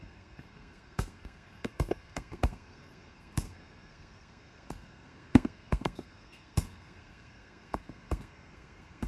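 Typing on a computer keyboard: scattered sharp keystrokes, some in quick runs of three or four and some alone, with pauses of a second or so between.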